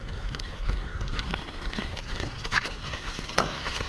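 Hero Lectro C7+ electric cycle pedalled as a plain bicycle with its motor off, rolling over a gritty dirt yard: irregular light clicks and crackle from the tyres and drivetrain, with no motor sound.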